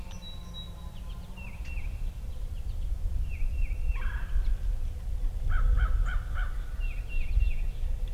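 Wild turkey gobbler gobbling: a quick rattling call about five and a half seconds in, with a shorter call a little before it. A small songbird repeats short falling chirps throughout, over a low rumble.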